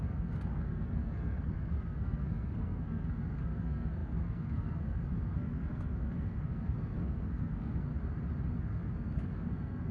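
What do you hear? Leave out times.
Airbus A380 cabin noise in the climb just after takeoff: the steady low rumble of the engines and rushing air, heard from inside the cabin by a window seat.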